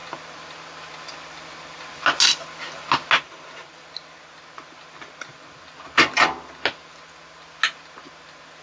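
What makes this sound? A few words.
hand tools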